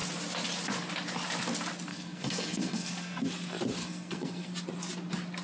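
Irregular light taps and knocks from children moving about a small room, over a steady low hum.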